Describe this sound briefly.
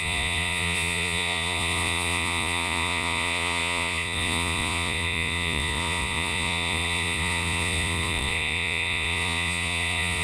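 Off-road vehicle engine under way on a dirt trail, its pitch rising and falling again and again as it revs up and eases off, under a steady hiss of wind and tyre noise on the microphone.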